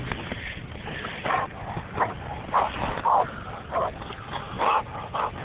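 A dog making a series of short, quiet sounds, about half a dozen spread over a few seconds.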